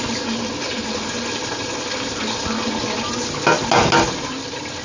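Steady low sizzle of sausage, tomatoes and cream cheese cooking in a skillet on medium heat, with three sharp knocks in quick succession a little over three and a half seconds in as a jar of cheese dip is shaken out over the pan.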